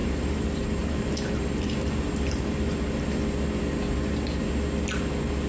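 Soft chewing and mouth sounds of someone eating chicken pot pie, with a few faint clicks of a fork on the plate, over a steady low hum.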